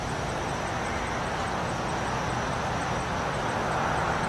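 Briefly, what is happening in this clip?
Summer-night outdoor ambience.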